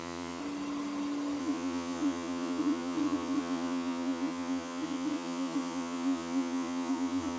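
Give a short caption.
Ecovacs Deebot OZMO T8+ robot vacuum cleaning carpet.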